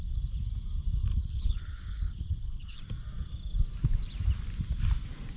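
A steady high-pitched insect trill over a low rumble, with grass swishing under footsteps through the second half.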